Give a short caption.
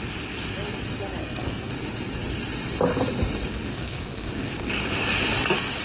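Food sizzling in hot oil in a wok while a metal wok spatula stirs and scrapes it round the pan, with a few sharp clanks of the spatula against the wok that ring briefly.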